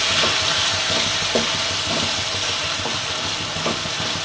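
Beef pieces frying with onions and spice paste in hot oil in a non-stick pan: a steady sizzle, with a spatula stirring through the meat and a few faint scrapes.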